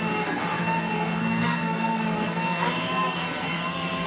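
Polymaker Polysher's motor slowly raising the parts tray out of its open chamber: a steady mechanical whine with a slightly wavering tone.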